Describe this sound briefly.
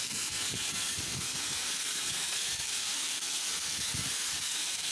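Vegetables sizzling in hot oil in a frying pan as they are stir-fried with a wooden spatula, a steady hiss with a few soft knocks of the spatula against the pan.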